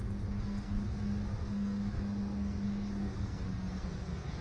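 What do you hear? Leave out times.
The diesel engines of a US Coast Guard 47-foot motor lifeboat running steadily as it comes in close through the surf.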